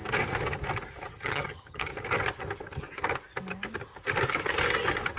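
Paper shopping bag rustling and crackling irregularly as hands rummage in it and pull clothes out.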